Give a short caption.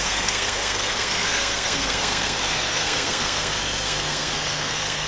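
British Rail first-generation diesel multiple unit running past along the platform.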